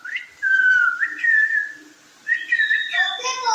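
Whistling: a short upward slide, then a held, slightly wavering whistle lasting about a second and a half, and a shorter second whistle; a fuller voice-like call comes in near the end.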